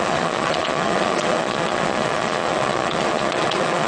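A few light, irregularly spaced clicks of computer keyboard keys being typed, over a faint steady hum.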